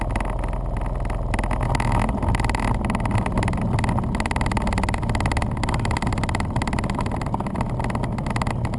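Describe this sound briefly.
Cessna 172N Skyhawk's four-cylinder Lycoming O-320 engine and propeller running, heard from the cockpit as the plane rolls along the runway.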